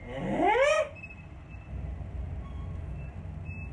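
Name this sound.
ding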